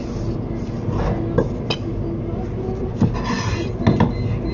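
Several sharp clicks and knocks of utensils and containers being handled on a sushi prep counter, two of them close together about four seconds in, with a brief hissing rush just before, over a steady background hum.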